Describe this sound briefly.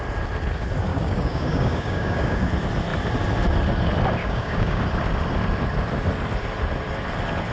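Strong wind buffeting the microphone in gusts.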